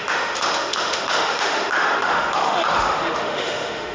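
A few people clapping, about three claps a second and slowing, over background voices.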